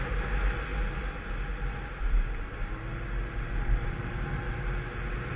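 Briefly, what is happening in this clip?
Peugeot Vivacity 50cc scooter riding, its derestricted variator drive pulling, with wind rushing over the microphone.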